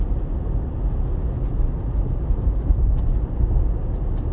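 Steady low rumble of a vehicle driving, heard from inside the cabin, with a few faint ticks late on.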